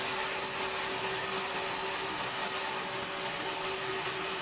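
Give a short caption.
Sawmill band saw running and ripping lengthwise through an old pine beam: a steady, even cutting noise with a constant hum.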